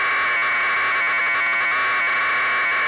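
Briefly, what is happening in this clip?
Minimodem software FSK modem sending data at 1200 baud as Bell 202 audio tones: a loud, continuous, rapidly warbling high-pitched data screech.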